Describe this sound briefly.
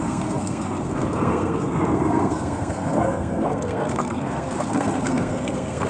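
Water rushing and splashing along the hull of a small melonseed sailing skiff under way, in steady surges, with wind noise on the microphone.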